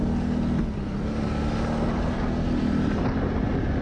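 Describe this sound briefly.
Quad bike (ATV) engine revving up and down while riding off-road, heard close from on board the quad.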